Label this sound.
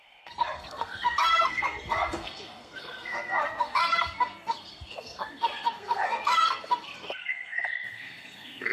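chicken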